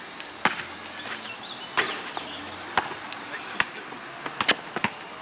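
A rubber ball bouncing on asphalt as it is dribbled, sharp thuds about a second apart with a quicker run of bounces about four and a half seconds in.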